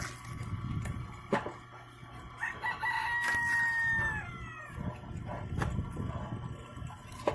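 A rooster crows once, about two and a half seconds in: one call of about two seconds, held level and dropping in pitch at its end. Under it, a homemade log splitter runs with a low steady hum, and its wedge gives several sharp knocks as it splits a log.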